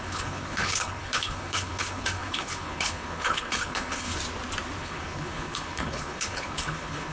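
Metal forks and spoons clinking and scraping against plates and a small sauce bowl while eating, in many sharp, irregular clicks.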